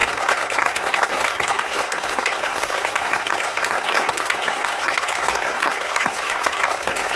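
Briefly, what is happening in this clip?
Audience applauding steadily with many hands clapping.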